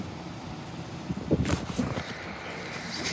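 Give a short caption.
Diesel engine of a front-loading garbage truck running steadily at a distance, with a few faint knocks.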